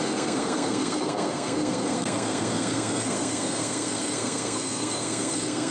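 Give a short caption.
Sawmill band-saw line running.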